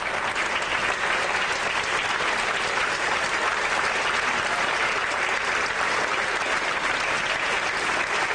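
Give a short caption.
Large audience applauding steadily for the opera singers' curtain calls, a dense, even clatter of many hands that keeps up without a break.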